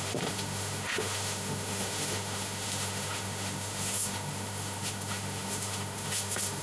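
Cloth sheets being handled and folded by hand: soft fabric rustles with a few short light taps, about half a second in, half a second later, and twice near the end, over a steady low electrical hum.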